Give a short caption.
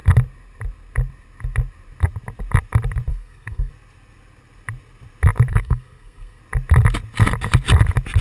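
Honda CBR600 inline-four running at low speed, heard muffled through a helmet-mounted action camera's case, with steady wind noise.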